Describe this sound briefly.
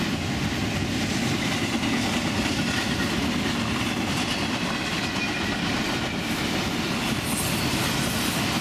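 Double-stack intermodal freight cars rolling past at fairly high speed: a steady, dense noise of steel wheels running on rail, with faint wavering high tones from the wheels.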